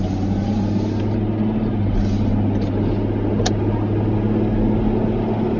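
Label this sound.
car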